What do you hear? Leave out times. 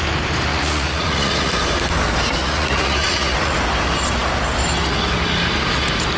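Steady road traffic hum with passing vehicle noise.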